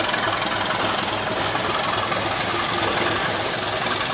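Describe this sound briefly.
A Class 749 'Bardotka' diesel locomotive passes at low speed with a passenger train, its diesel engine running under load.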